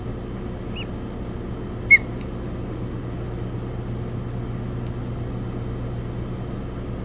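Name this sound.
osprey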